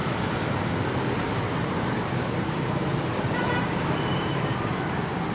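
Steady background hum of road traffic, with a few faint short high tones about three and a half to four and a half seconds in.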